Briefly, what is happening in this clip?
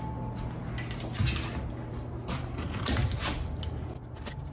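Kitchen knife slicing fresh pears and knocking on a plastic cutting board.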